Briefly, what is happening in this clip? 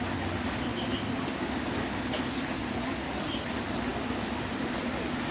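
Steady rain together with the low hum of idling bus diesel engines, a constant even wash of noise.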